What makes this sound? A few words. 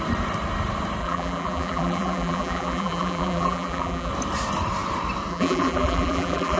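bulldozer engine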